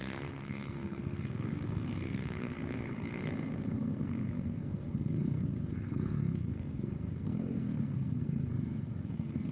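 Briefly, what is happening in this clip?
Several motorcycle engines, including dirt bikes, running and being revved, their pitch sweeping up and down.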